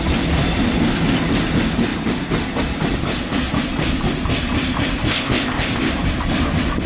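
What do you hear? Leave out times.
Empty flat wagons of an engineering train rolling by with a steady clickety-clack of wheels over the rail joints, over a rumble and hiss, fading steadily as the train draws away.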